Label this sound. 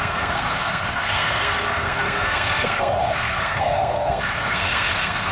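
RC excavator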